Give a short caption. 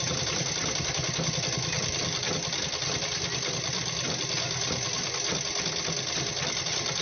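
Sewing machine running steadily as cloth is stitched, a fast, even rattle of needle strokes.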